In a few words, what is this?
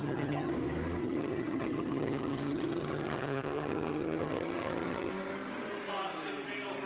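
race car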